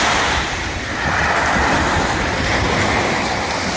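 Sea waves breaking and washing up the shore, swelling twice, with wind rumbling on the microphone.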